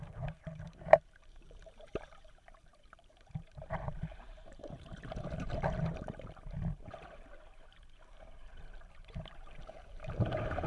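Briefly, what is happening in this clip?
Muffled water sounds heard from underwater as swimmers kick and stroke past, with several swells of churning water and a few sharp knocks.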